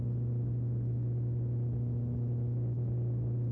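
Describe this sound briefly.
Airliner engines at takeoff power, heard from inside the cabin during the takeoff roll and climb-out: a loud, steady drone with a deep hum.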